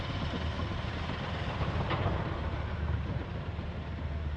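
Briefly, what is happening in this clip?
Crawler dozer's diesel engine running steadily as it moves and pushes brush, with a few sharp knocks.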